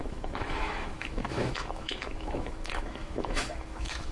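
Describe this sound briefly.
Close-miked eating of soft cream cake from a spoon: wet chewing, lip-smacking and frequent irregular sharp mouth clicks.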